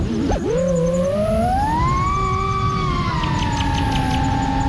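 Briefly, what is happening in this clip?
FPV quadcopter's motors whining with the pitch following the throttle.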